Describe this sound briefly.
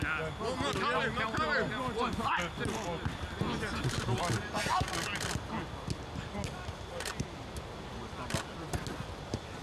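A football being kicked and passed on a grass pitch: repeated short, sharp thuds of boot on ball.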